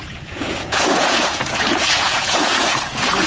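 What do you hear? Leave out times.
Muddy ditch water splashing and sloshing as it is scooped up and thrown out with a bucket.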